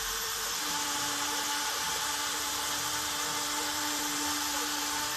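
Homemade CNC router engraving with a V-bit: the rotary-tool spindle runs steadily with a bright hiss, while the axis motors hum in steady tones that change as the carriage moves. One hum drops out just under a second in, and others start about a second in and stop near the end.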